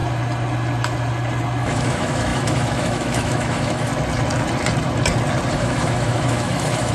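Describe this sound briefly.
Food sizzling in a pan while being stirred, with occasional sharp clicks of a utensil against the pan, over a steady low hum.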